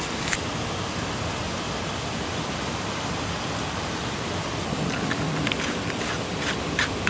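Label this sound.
fork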